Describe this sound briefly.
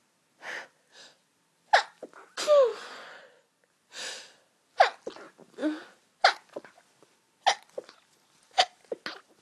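A woman in a hay fever sneezing fit, sneezing over and over.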